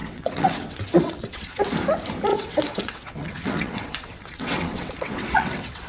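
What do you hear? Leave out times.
Three-week-old Labradoodle puppies giving small, scattered whimpers and squeaks while lapping and smacking at soft food in a stainless-steel feeding dish, with little clicks throughout.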